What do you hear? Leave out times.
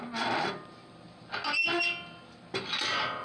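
A sheet-steel patch panel being worked by hand in a bench vise: repeated scraping and rubbing strokes of metal on metal.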